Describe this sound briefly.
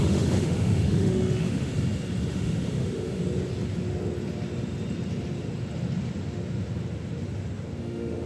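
A tram passing by.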